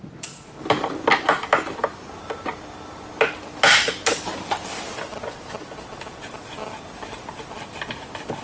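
Small clicks and knocks of a screwdriver working the screws of a car's plastic steering column cowl, with one sharp knock about three and a half seconds in, then only faint ticking.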